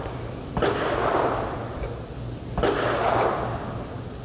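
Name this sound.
rifle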